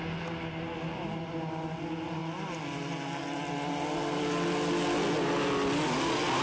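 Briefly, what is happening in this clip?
Several Class 1-2/1600 off-road race buggies, air-cooled VW 1600 engines, racing past together on a dirt track, their engines revving up and down over one another.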